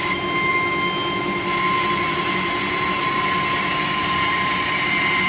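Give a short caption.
CNC router spindle cutting a melamine-faced particleboard panel: a loud, steady whine with cutting noise. The sound changes character a few times as the cutter moves along its path.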